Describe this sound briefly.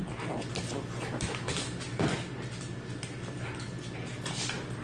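A Lhasa Apso and a Shih Tzu play-wrestling on a wooden floor: scuffling, with scattered clicks and a few thumps.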